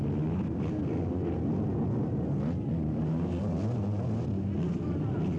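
Several four-stroke sidecar motocross engines running hard at race speed, their pitch rising and falling as the machines accelerate and back off.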